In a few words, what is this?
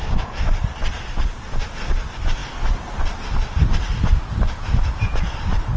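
footsteps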